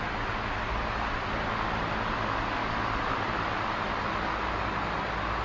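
A steady rushing noise with a low rumble, at an even level, that cuts off abruptly near the end.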